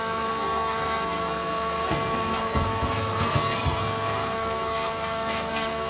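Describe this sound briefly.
Vertical hydraulic baler's power unit running with a steady whine of several held tones.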